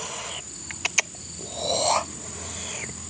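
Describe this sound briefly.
Hands squeezing and packing shredded plant stalks in a wooden bowl and pressing eels into it.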